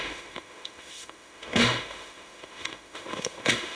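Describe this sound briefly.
Axe chopping into a fallen log.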